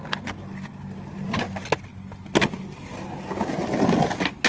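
Skateboard wheels rolling on a concrete bowl, the rolling swelling a little before the end, with several sharp clacks of the board and trucks hitting the concrete. A steady low hum sits underneath for the first few seconds.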